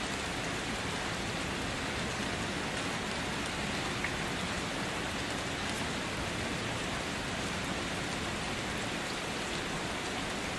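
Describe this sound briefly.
Steady rain falling, an even hiss.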